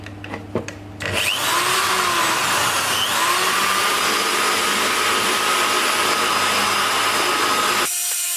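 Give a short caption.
Corded electric drill with a hole-cutting bit boring a cable hole through a wooden drawer front.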